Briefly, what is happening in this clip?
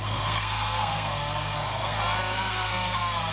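Gas chainsaw cutting into a large ash trunk.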